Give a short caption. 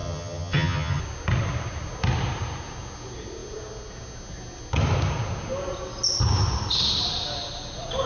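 Volleyball being struck by players' hands and forearms: a string of sharp slaps, echoing in a large gymnasium.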